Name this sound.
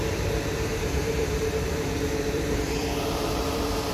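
engine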